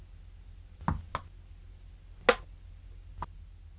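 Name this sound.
knocks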